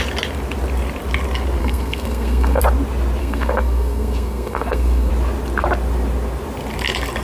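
Ice clinking in a glass jar mug of cold water, then four gulps about a second apart as the water is drunk, with the ice clinking again near the end.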